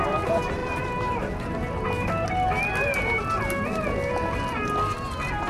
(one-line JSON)
{"title": "Khoroo, Ulaanbaatar, Mongolei - Walk to the park", "date": "2013-06-01 14:55:00", "description": "children's day in ub, everyone is walking to the amusement park", "latitude": "47.91", "longitude": "106.92", "altitude": "1290", "timezone": "Asia/Ulaanbaatar"}